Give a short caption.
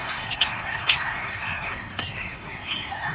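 Drawn-out bird calls that rise and fall in pitch.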